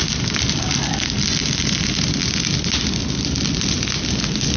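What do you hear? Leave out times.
Brush pile fire crackling: burning branches and leaves give dense, irregular snaps and pops.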